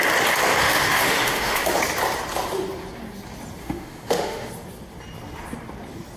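Audience applause, many hands clapping, that dies away over the first three seconds, with a high steady tone mixed in. Then a quiet hall, with a single knock about four seconds in.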